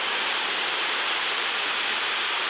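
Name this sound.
freight train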